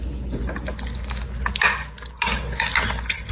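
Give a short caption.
A spoon stirring chopped strawberries into thick sour cream in a glass baking dish.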